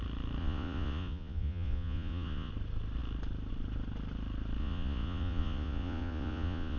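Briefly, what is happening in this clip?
Tao Tao TBR7 dirt bike engine running under way on the trail.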